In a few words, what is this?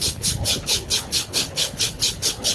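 paint sprayer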